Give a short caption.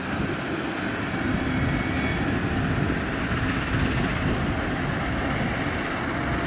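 Caterpillar 972M XE wheel loader driving with its diesel engine running steadily.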